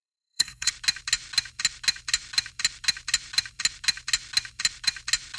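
Steady clock-like ticking, about four sharp ticks a second, starting about half a second in after silence.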